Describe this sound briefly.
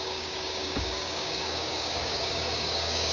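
DeWalt miter saw running steadily and cutting through a pine block.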